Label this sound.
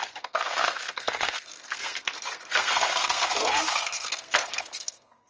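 gravel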